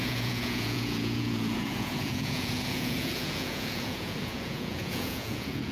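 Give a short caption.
Scania city bus idling at a stop, its engine humming steadily, over a constant hiss of rain and wet traffic.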